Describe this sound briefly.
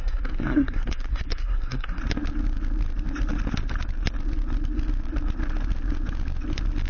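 Mountain bike rolling fast downhill over a rough dirt trail, heard on a handlebar-mounted action camera: a steady, loud low rumble of wind and tyre noise, with scattered knocks and rattles as the bike hits bumps.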